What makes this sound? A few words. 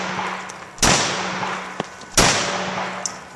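pistol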